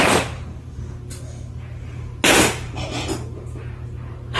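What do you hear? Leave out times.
Plastic building-toy pieces knocked down onto a hard tabletop.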